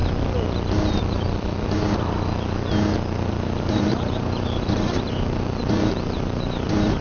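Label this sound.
insect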